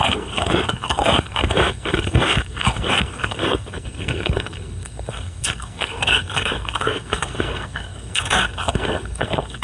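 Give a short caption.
Blended ice being crunched and chewed close to the microphone: a steady run of crisp, irregular crunches.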